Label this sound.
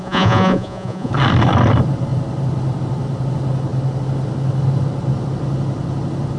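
windshield wiper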